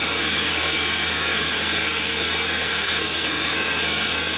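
Steady drone of a running portable air compressor supplying the plant, with a couple of faint clicks from a socket ratchet on a coupling bolt.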